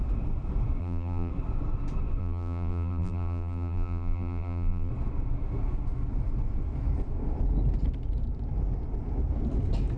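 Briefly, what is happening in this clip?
Running noise inside the cab of a dual-voltage tram-train on the main line.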